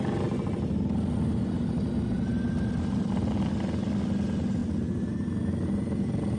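Racing motorcycle engine running steadily while the bike is warmed up on a paddock stand, its pitch holding level.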